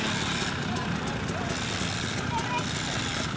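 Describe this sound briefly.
Dirt bike engines revving up and down again and again as riders work their bikes over a tyre obstacle, with spectators' voices mixed in.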